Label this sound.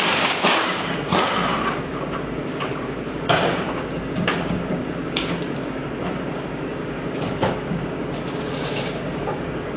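impact wrench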